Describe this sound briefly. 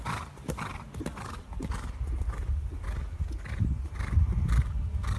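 Horse cantering on a sand arena, its hoofbeats and strides falling in a steady rhythm.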